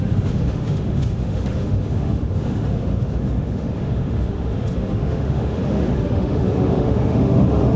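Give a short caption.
Cabin noise of an Embraer 175 rolling out on the runway after landing. Steady rumble of the wheels and airflow under the thin whine of its GE CF34 turbofans, which falls slowly in pitch as the engines wind down.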